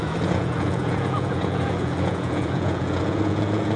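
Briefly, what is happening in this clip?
Super Pro pulling tractor engine revving at the line.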